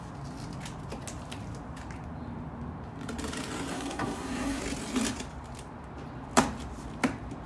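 Cardboard shipping box being opened by hand: scattered small clicks, a rough tearing, rustling stretch in the middle, then three sharp knocks near the end.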